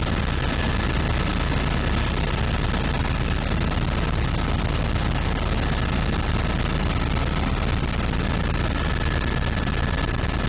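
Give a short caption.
Tour helicopter in cruise flight, heard from inside the cabin: steady, loud rotor and engine noise with a steady high whine running through it.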